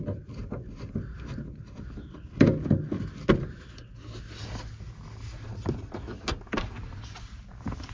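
Scattered light clicks and a few sharper knocks of hand work on car interior trim: a screwdriver backing out screws and a plastic belt-guide cover at the roof rail being worked loose.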